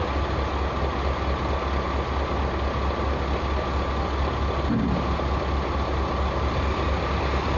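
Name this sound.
crane engine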